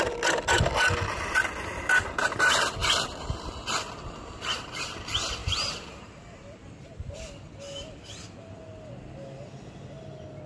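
Electric RC stadium truck (Traxxas Rustler with a Poseidon 2200kV brushless motor) being driven in quick throttle bursts: a rapid run of loud, harsh bursts for about six seconds, with one short rising whine near the end of them. After that it is much quieter.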